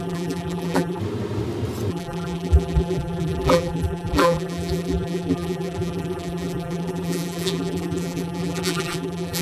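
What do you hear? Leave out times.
Knife cutting and trimming raw chicken on a wooden cutting board: soft scraping and squishing of the meat.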